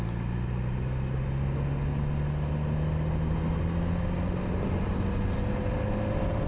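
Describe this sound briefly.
BMW S1000XR's inline-four engine pulling steadily, its pitch and loudness rising slowly as the bike gently picks up speed, heard from the rider's seat.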